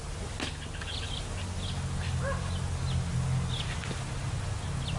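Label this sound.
birds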